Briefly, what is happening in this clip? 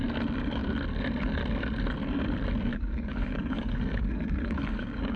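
Wind rushing over the microphone of a handlebar-mounted camera on a moving road bike.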